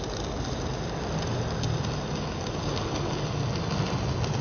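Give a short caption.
Two stick (MMA) welding arcs burning 4 mm electrodes at once, fed by Protech MK200 and Jacpro MMA325 inverter welders.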